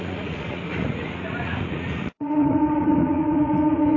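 Local passenger train running, an even rumbling noise, which breaks off abruptly about two-thirds of the way through; then a train horn sounds one long steady note, the loudest sound here.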